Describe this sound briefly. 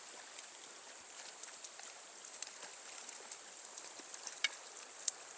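Trout-stream ambience: a faint steady hiss under a thin, high, steady insect drone.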